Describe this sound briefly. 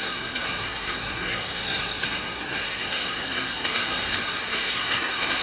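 Diesel locomotive engine idling with a steady high whine over its running noise, and a few faint clicks.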